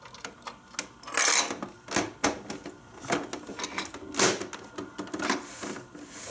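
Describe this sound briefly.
Hard plastic clicks, clacks and knocks as a Micro Machines toy semi-truck playset is folded up and its trailer lid shut.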